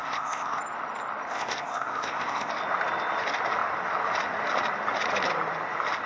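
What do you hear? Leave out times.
A recumbent cycle rolling along: a steady rush of tyre and wind noise with scattered light clicks.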